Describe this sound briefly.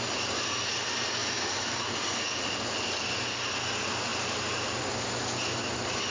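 Steady machinery noise of a meat-processing line, with a high steady whine that drops out briefly and returns, and a few faint clicks.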